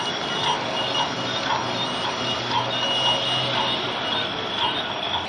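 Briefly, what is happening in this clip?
Model railway train running along the layout's track.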